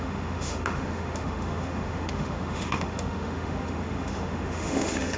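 Eating utensils clinking against a black stone stew pot: two sharp clinks about two seconds apart, then a brief noisy scrape about four and a half seconds in. A steady low hum runs underneath.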